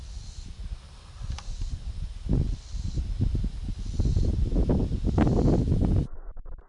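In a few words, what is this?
rifle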